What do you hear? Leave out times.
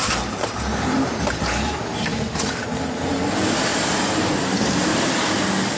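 Freightliner FLD truck's Cummins N14 inline-six diesel, heard from inside the cab, pulling through the gears: the engine pitch climbs and drops back again and again as it is shifted.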